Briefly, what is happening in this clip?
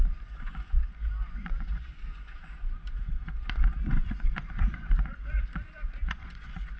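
Ice hockey skates scraping and cutting on outdoor ice in repeated strides, with frequent sharp clacks of sticks and puck, over a steady low rumble on the body-worn camera's microphone. Children's voices shout faintly in the background.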